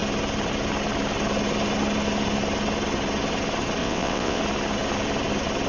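Helicopter running steadily: a constant rotor drone with a fast low flutter, a steady hum and a rushing noise.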